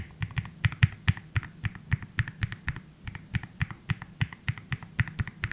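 MelGeek O2 low-profile mechanical keyboard being typed on: a quick, irregular run of key clicks, several a second, from its pre-lubricated Kailh linear switches, with the keys struck harder than in normal typing.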